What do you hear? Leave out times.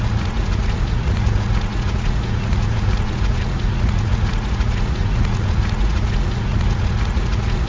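Steady rain falling, an even hiss of many drops with a low rumble underneath and no thunder.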